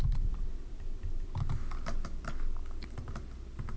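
Computer keyboard being typed in short runs of light key clicks, over a steady low hum.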